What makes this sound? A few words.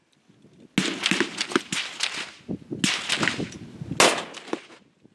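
rifle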